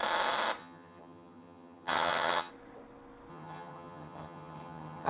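MIG welder laying short stitch welds on a sheet-steel patch panel: two bursts of arc, each about half a second, about two seconds apart, with a steady hum underneath.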